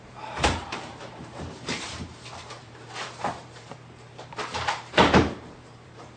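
Knocks and scrapes of things being handled at a wooden dresser, in irregular bursts, the loudest about five seconds in.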